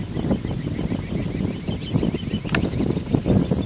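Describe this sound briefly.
Wind buffeting the microphone on an open shore, an uneven low rumble that rises and falls in gusts.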